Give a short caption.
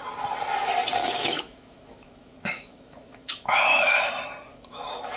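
Slurping milky oxtail broth straight from the rim of a bowl: several long, noisy sips with short pauses between.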